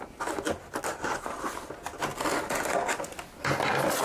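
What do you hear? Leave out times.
An action figure's cardboard window box being opened and its clear plastic tray pulled out.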